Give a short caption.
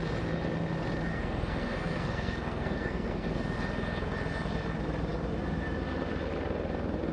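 Firefighting helicopter flying overhead, loud and steady, with the chop of its rotor and a thin high turbine whine.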